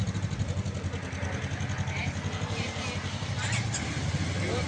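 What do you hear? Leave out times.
Honda CB500F's parallel-twin engine running at low speed.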